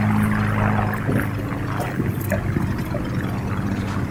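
A vehicle engine idling with a steady low hum that drops in pitch and level about one and a half seconds in, with light knocks and rustling from mesh sacks of potatoes being loaded into the back of an SUV.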